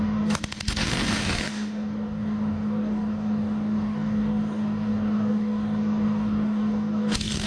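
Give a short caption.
Electric arc welding on a steel bracket.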